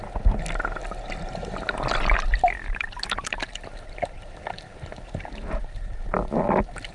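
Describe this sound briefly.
Muffled underwater sound picked up by a camera in its housing: water rushing and bubbling, with many sharp crackles and knocks.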